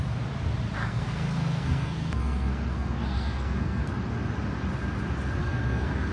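Steady low traffic rumble, with two faint, short, high-pitched kitten mews, one about a second in and another about three and a half seconds in.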